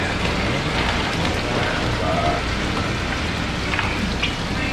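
Water running and splashing in a live blue crab holding tank, a steady rain-like patter, with a few short clicks and splashes as metal tongs pick crabs out of the water.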